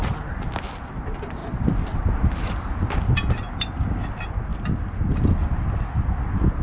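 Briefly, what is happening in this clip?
Steel axle shaft and pry bar clinking against the wheel's planetary hub as the shaft's splines are worked into the gears, in scattered sharp metallic clicks and taps over a steady low rumble.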